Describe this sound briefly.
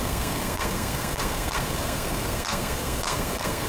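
Steady pink-noise hiss used as a mixing reference, with a sharp clap sample repeating over it in a loop. The clap's harsh upper frequencies are being cut with a parametric equaliser.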